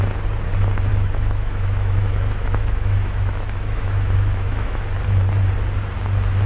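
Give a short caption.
Steady hiss and low hum of an old film soundtrack.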